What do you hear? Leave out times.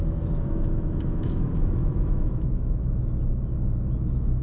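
Škoda Octavia 1.9 TDI four-cylinder turbo-diesel running under way, a steady low rumble mixed with road noise.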